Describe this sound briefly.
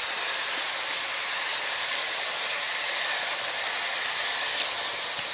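O gauge two-rail electric model train running on garden track: a steady rolling rush from its wheels on the rails, with a few faint clicks.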